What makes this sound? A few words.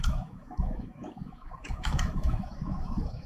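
pen tablet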